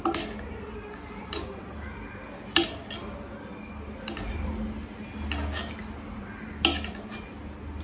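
A metal spoon tapping and clinking against the pot and the soaking gulab jamuns as syrup is spooned over them: a few sharp taps, the two loudest about two and a half and six and a half seconds in.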